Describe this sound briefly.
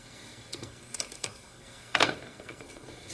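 Hobby knife scraping and clicking lightly against a small brass tube with a paper pattern on it, along with fingers handling the tube on a cutting mat.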